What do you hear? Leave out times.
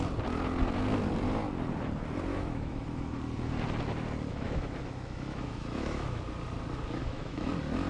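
Honda CRF450R's single-cylinder four-stroke engine under riding load, its revs rising and falling again and again.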